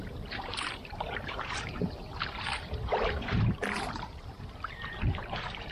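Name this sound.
kayak paddle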